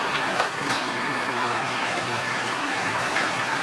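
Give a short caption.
Liebherr R974B HD-EW high-reach demolition excavator working at the top of a concrete building: a loud, steady run of engine and hydraulic noise, with scattered cracks and clatter as concrete is broken and debris falls.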